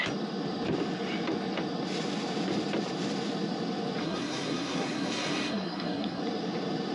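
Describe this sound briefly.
Propane camp stove burner running steadily under a pan, with sharp clicks and knocks from a knife and utensils on a cutting board.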